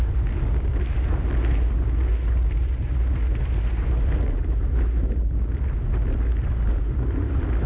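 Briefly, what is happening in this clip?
Loud, steady wind rumble on the microphone of a bike-mounted camera as a road bike descends at speed.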